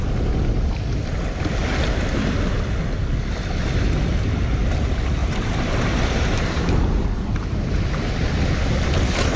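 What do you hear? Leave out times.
Wind buffeting the microphone over sea surf washing against a rocky shore.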